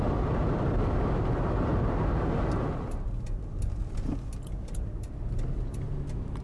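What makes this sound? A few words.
car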